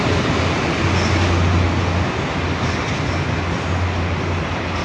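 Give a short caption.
State Railway of Thailand NKF-class diesel railcar train pulling away down the track.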